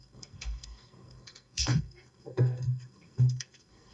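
Light plastic clicks and scrapes from handling and prying open the small plastic case of a SinoTrack ST-901 GPS tracker, with scattered clicks and the loudest about two seconds in.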